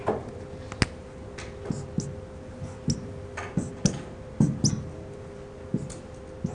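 Felt-tip whiteboard marker tapping and stroking on a whiteboard in short irregular clicks as small crosses and numbers are written, with a faint steady hum underneath.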